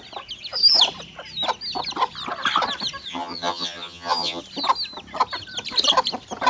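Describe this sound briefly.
A flock of native chickens clucking as they feed, with small chicks peeping high and fast throughout.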